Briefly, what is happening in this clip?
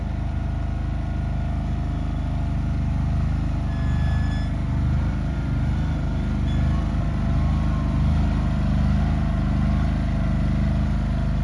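Cub Cadet lawn tractor's engine running steadily as it is driven.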